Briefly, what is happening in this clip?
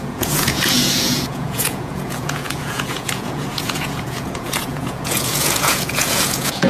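Hands handling clear plastic sleeves, paper sticker sheets and cards and a cardboard box: irregular crinkling, rustling and light tapping and scraping, in short bursts.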